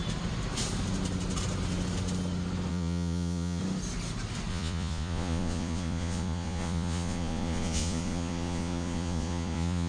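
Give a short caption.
Motor vehicle engine running while driving. Its note shifts in pitch a few times as the revs change.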